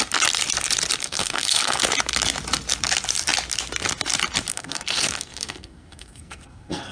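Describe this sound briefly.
Foil booster-pack wrapper being torn open and crinkled by hand.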